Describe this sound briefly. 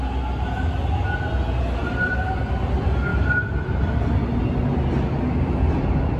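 TTC T1 subway train pulling out of the station and drawing away down the track: a steady low rumble of the train on the rails.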